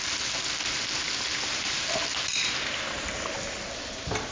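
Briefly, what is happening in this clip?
Thinly sliced onions sizzling in olive oil in a frying pan as they cook down toward caramelizing, stirred with a wooden spoon.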